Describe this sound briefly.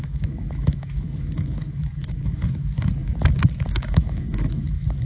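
Sound picked up by a camera held underwater while snorkeling.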